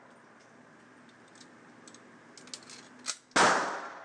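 A single gunshot about three and a half seconds in, loud and sharp with a long echoing tail, preceded by a few light clicks. The fading echo of an earlier shot carries into the start.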